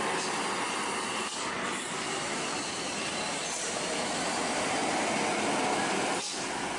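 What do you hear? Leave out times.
Heavy diesel vehicle engine noise from a Mercedes-Benz coach working round a hairpin bend, with a whine that sinks slowly in pitch and climbs back up as the engine speed changes.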